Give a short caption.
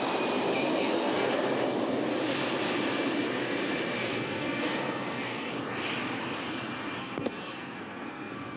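Tejas light combat aircraft's GE F404 turbofan whining at low power on the landing rollout, the high whine dropping slightly in pitch and the jet noise fading steadily as the aircraft rolls away.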